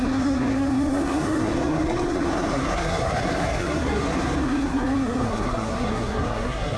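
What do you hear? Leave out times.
Bajaj Pulsar NS200's single-cylinder engine pulling hard.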